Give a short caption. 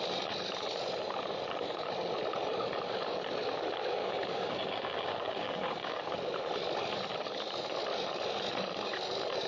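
A battery-powered Plarail toy train running on plastic track, heard up close from on board. Its small motor gives a steady high whine under constant rattling and frequent small clicks from the wheels and gears on the track.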